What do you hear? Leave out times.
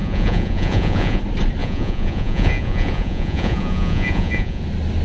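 A truck's diesel engine running under way, heard from inside the cab, with road noise and small cab rattles and clicks.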